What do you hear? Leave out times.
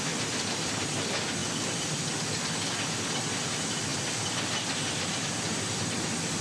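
Inside the cab of a Mikado steam locomotive: a steady, even hiss of steam mixed with the train's running noise.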